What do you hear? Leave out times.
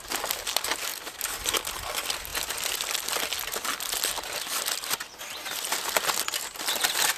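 Aluminium foil crinkling as hands fold and crimp a foil packet shut: a dense run of small, sharp crackles.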